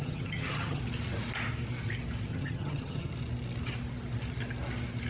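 Steady low hum of room background noise, with a few faint short clicks, the clearest about one and a half seconds in.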